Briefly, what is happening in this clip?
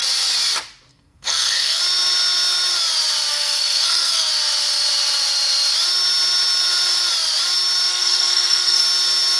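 A few small clicks and knocks of parts being handled.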